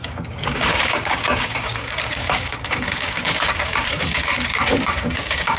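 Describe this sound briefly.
A long metal stirring spoon stirring iced coffee in a tall glass: ice cubes and spoon clinking rapidly and irregularly against the glass.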